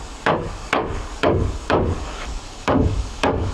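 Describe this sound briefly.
Hammer blows on a wooden window frame.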